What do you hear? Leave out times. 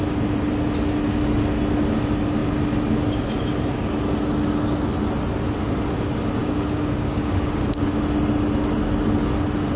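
A ship's engine and machinery drone steadily under way at sea, with a constant low hum over an even rumble.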